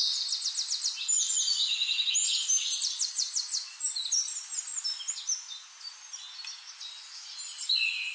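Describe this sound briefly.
A songbird singing in long phrases of rapid trills and chirps, in four loud bursts with quieter chirping between them.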